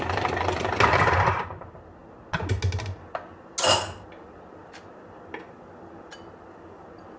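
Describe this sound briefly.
Plastic push-pump salad spinner pressed down on its lid.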